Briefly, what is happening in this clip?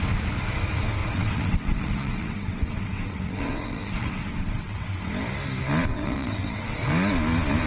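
Motocross bike engine heard on board, revving up and easing off again and again as the rider accelerates, shifts and rolls off along the track.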